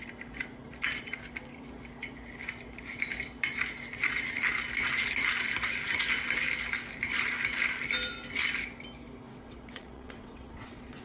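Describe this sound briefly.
Light metal clinks and rattles from handling a ceiling fan light kit's metal switch housing cap and its wiring.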